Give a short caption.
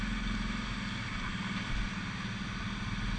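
ATV engine running steadily as it rides along a dirt trail.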